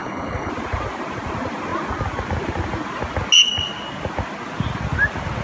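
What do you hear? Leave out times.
Steady rush of fast-flowing river water over rapids.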